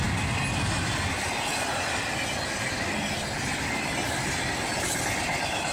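Double-stack intermodal freight train passing close by at speed: the steady noise of steel wheels running on the rails and the cars rattling.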